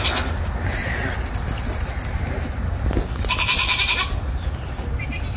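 A goat bleating faintly in the background: a short, quiet call just after the start and one longer, drawn-out bleat a little past the middle.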